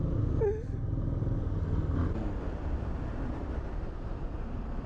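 Motorcycle engine running steadily on the move, with a low, even rumble of engine and road noise.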